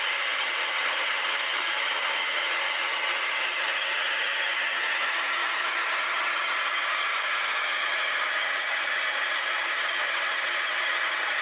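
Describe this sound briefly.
Hypneumat MH-1002 two-spindle drilling head running steadily on its test stand during its final assembly test.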